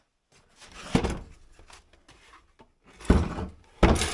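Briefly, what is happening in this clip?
Thunks and knocks of a heavy electric garden water pump being handled, turned over and set down on a wooden workbench.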